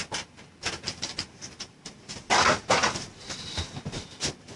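Scattered light clicks and taps at an irregular pace, with a short rustle about two seconds in.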